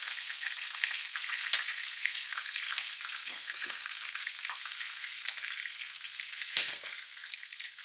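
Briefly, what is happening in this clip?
Pieces of fish deep-frying in vegetable oil in a frying pan: a dense, steady sizzle full of fine crackles. A metal skimmer knocks against the pan a couple of times as the pieces are turned and lifted.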